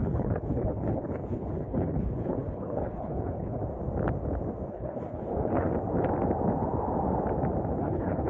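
Wind buffeting an outdoor microphone: a steady low rumble with scattered light crackles.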